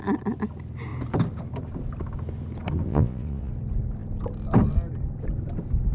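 Outrigger boat's engine running with a steady low hum, with a few light knocks from the boat and tackle.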